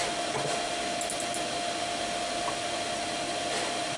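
Running Amiga 2000 computer: a steady hum over hiss, with a few light clicks, a pair shortly after the start and another pair near the end.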